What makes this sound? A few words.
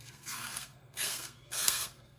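styrofoam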